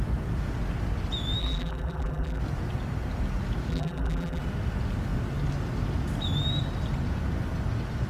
Dg. 2a Sur, Bogotá, Colombia - Conjunto residencial Banderas
This place is a residential complex located in the town of Kennedy, it is a stratum 3 neighborhood. This place has a calm atmosphere, with many birds around, a water fountain, cars and dogs barking and from time to time people talking.
This audio was recorded at 4 in the afternoon, using the shure vp88 microphone and a Focusrite 2i2 interface.